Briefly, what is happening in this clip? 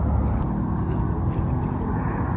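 Bird calls outdoors by a lake.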